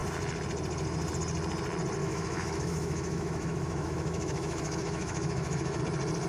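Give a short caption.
Robinson R44 helicopter running on the ground with its rotor turning, its six-cylinder Lycoming piston engine holding a steady, low run before takeoff.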